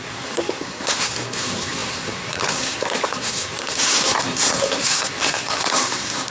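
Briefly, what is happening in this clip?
Thin plastic bag crinkling and rustling as it is handled and pulled open, with irregular sharp crackles.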